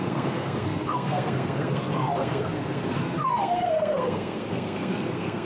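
Shih Tzu whimpering in several short falling whines, the longest near the middle, over the steady churning hiss of bubbling spa-bath water.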